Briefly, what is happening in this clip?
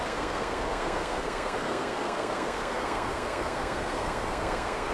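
Steady rush of whitewater rapids tumbling over rocks below a river spillway.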